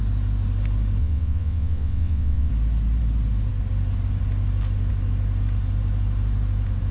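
Supercharged 5.4-litre V8 of a Ford SVT F150 Lightning idling steadily at operating temperature, heard from inside the cab.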